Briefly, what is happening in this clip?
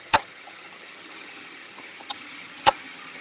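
PVC balusters snap-locking into the routed holes of a vinyl railing's bottom rail.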